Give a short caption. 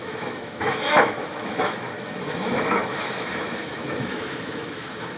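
High-reach demolition excavator's hydraulic crusher breaking up a concrete tower: a steady machine rumble with several sharp knocks and cracks of concrete.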